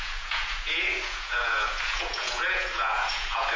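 A man lecturing in Italian.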